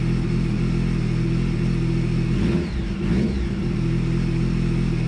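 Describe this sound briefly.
Triumph three-cylinder motorcycle engine idling steadily at a fast warm-up idle of about 1650 rpm while its throttle bodies are being balanced.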